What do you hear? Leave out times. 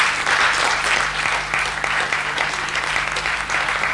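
Audience applauding. It breaks out suddenly a moment in, after a hush, and goes on steadily as a dense patter of many hands.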